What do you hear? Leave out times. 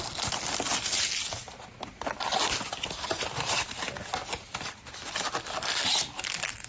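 Plastic wrap torn off a trading-card blaster box and a foil card pack ripped open by hand.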